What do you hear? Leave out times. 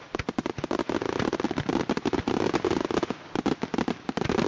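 Aerial fireworks going off in a dense, continuous barrage of shell bursts and crackling.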